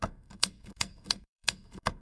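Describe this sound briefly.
Simulated typewriter key strikes from an iPad typewriter app, one sharp clack per character in an uneven typing rhythm.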